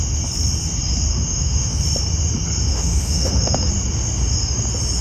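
Night chorus of crickets, a steady high-pitched trill, over a low background rumble, with a few faint small clicks partway through.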